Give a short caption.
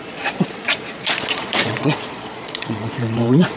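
Insect buzzing close by, broken by a few short, low vocal sounds.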